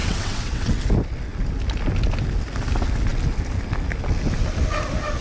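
Wind buffeting the microphone of a camera on a mountain bike moving along a trail, a steady loud rumble, with short rattles and clicks from the bike running over rough ground.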